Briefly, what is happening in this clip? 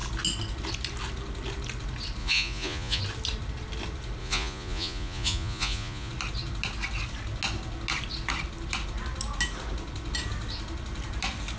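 Chopsticks clicking and tapping against plates, bowls and the serving platter while people eat, in scattered sharp clicks with a few quick flurries.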